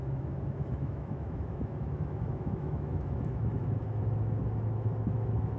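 Cabin noise of a GMC Duramax turbo-diesel pickup at freeway speed: a steady low drone of engine and road that settles a little lower about halfway through. No whistle or hum from the roof-mounted LED light bar, whose fins have been covered with door edge molding to stop it.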